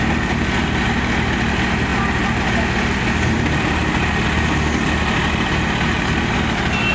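New Holland 3037 tractor's three-cylinder diesel engine running steadily, driving a Govind thresher through the PTO as wheat is fed in, the thresher's drum and blower running with it.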